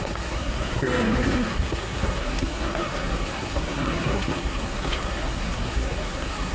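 Scuba diver breathing through a regulator underwater: a burst of exhaled bubbles about half a second in and another at the very end. Faint scattered clicks run underneath.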